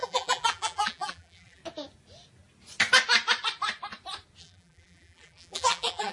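A baby laughing in three fits of quick, repeated laughs, each about a second long.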